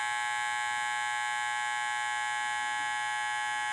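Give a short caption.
StyleCraft Saber II hair clipper running unloaded at full speed, a steady, even, high-pitched buzz with many overtones. Its blades are turning at about 7,190 RPM, right on its rated 7,200.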